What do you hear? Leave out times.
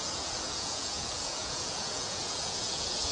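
A steady, high-pitched insect chorus.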